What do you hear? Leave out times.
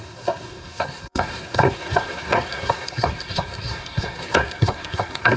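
Kitchen knife slicing kaffir lime peel into thin strips on a thick wooden chopping block, the blade tapping the wood with each stroke.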